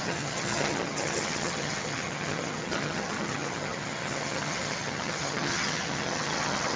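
Large tracked excavators at work, a Cat 352 and a demolition excavator with a sorting grapple. Their diesel engines run under a steady rattle and scrape of rubble and scrap metal being handled.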